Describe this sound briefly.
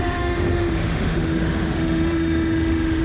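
Yamaha R3's 321 cc parallel-twin engine running hard at high revs at speed.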